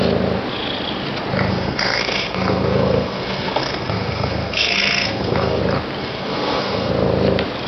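Domestic tabby cat purring while its head is stroked, a low, throbbing purr that comes in pulses under a second long with short breaks between them. Two brief rustles are heard about two and four and a half seconds in.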